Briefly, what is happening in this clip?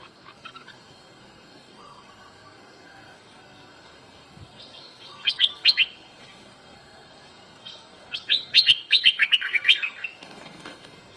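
Bulbuls calling: two bouts of loud, rapid, sharp chattering notes.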